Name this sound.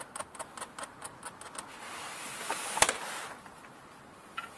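metal clicks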